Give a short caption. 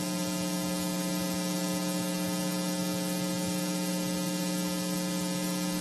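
Steady electrical hum in the audio feed: several steady tones at once, unchanging.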